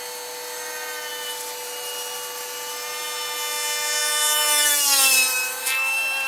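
Motor and propeller of a radio-controlled scale Pipistrel Sinus model plane whining in a nose-up hover, its steady pitch climbing slowly. About four and a half seconds in it gets loudest with a rushing sweep as it passes close, and the pitch drops after.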